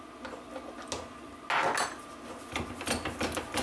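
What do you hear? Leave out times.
Metal clicks and clatter from a bearing puller being wound onto a differential crown wheel to draw off its bearing.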